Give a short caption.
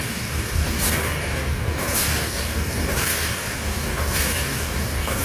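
Amada LCG AJ 2.1 kW fibre laser cutting 1.5 mm mild steel.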